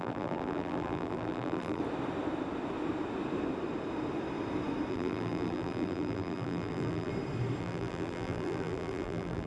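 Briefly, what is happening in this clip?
A tram arriving through a tunnel into an underground station: a loud, steady running rumble that echoes off the tunnel walls.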